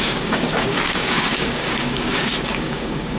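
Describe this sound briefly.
Gloved hands handling a blood collection tube and its paper label, making a few faint clicks and rustles.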